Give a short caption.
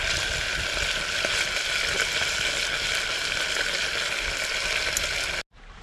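Beef stir-frying in a hot pan, sizzling steadily.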